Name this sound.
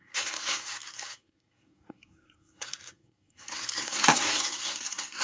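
aluminium foil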